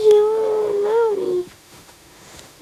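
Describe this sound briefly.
A voice holding long sung vowel notes with no words.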